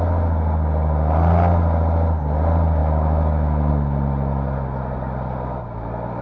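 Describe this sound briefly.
A tractor's diesel engine running, heard from inside the cab, its revs slowly rising and falling.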